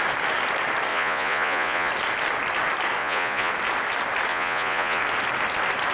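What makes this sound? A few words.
applause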